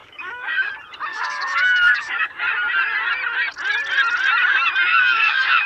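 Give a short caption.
A large flock of birds calling over one another in a dense chorus.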